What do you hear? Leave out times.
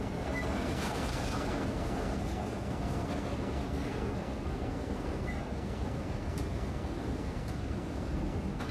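Amtrak Capitol Corridor passenger train rolling over a steel truss railroad bridge, heard inside the coach: a steady low rumble of wheels on rails.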